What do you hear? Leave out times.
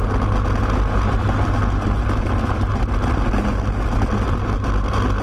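Racing kart engine running hard on a lap, heard close up from on board the kart, its note shifting as the kart speeds up and slows.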